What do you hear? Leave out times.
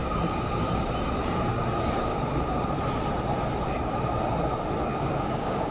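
Electric passenger train running past a station platform: a steady rumble of wheels on rails with a steady high whine over it.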